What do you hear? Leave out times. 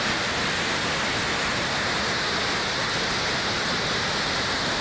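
A swollen waterfall and its cascades: heavy, muddy water pouring over rock and churning in a steady, unbroken rush.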